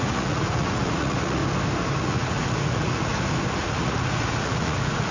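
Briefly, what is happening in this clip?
Boat engine running steadily under way: a constant low drone with an even hiss over it.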